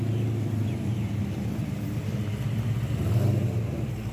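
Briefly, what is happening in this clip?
Holden Commodore sedans driving past one after another, their engines running loudly and revving up and easing off several times.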